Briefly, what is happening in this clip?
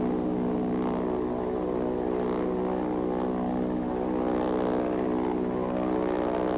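Douglas A-1 Skyraider propeller planes in flight, their Wright R-3350 radial piston engines droning at a steady, even pitch.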